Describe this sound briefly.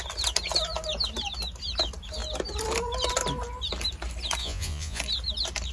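Baby chicks peeping in a brooder: many short, high cheeps overlapping in quick succession, over a low steady hum.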